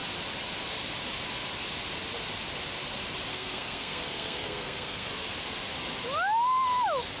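Steady rushing of the Rain Vortex, a tall indoor waterfall pouring from a glass dome into a round basin, heard as an even wash of noise. Near the end a high voice rises and falls once in a drawn-out call.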